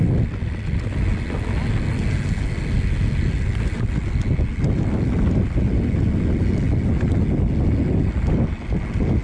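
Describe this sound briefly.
Wind buffeting a ride-mounted camera's microphone while a mountain bike rolls down a dirt trail, with the tyres rumbling over the ground and frequent short knocks and rattles as the bike goes over bumps.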